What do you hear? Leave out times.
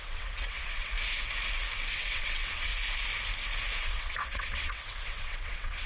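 Wind buffeting a helmet-mounted camera microphone at speed, over the steady crunch of mountain bike tyres rolling on a loose gravel trail, with scattered sharp rattles and clicks from the bike over bumps.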